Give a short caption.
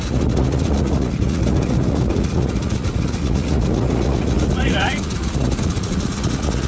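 Strong wind buffeting the microphone, a loud, steady low rumble, while the wind-turbine-driven tricycle rolls along on asphalt.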